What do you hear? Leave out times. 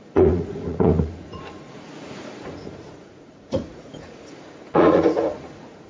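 Glass bowl and kitchen utensils being set down and knocked against a wooden surface: about seven separate knocks and clinks, two of them with a short glassy ring.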